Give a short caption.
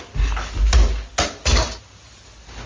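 An over-the-door mini basketball hoop being dunked on: the backboard and door knock and thud against each other, mixed with ball bounces and feet landing on carpet, in a series of irregular impacts.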